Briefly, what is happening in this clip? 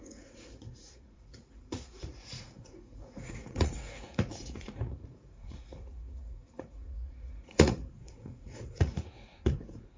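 Handling noise from a pair of sneakers on a tabletop: rustling and scattered knocks as the shoes are moved and a packing insert is pulled from one.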